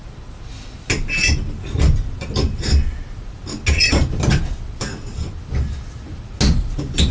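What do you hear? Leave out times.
Hammer working at a metal ceiling light-fixture bracket.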